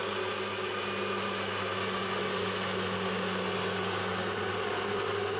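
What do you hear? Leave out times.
Personal bullet-style blender running at a steady, even speed, pressed down on its motor base to blend a drink.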